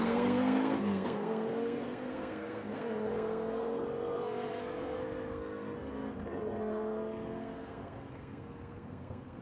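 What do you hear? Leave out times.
Rally car engines at a rally sprint.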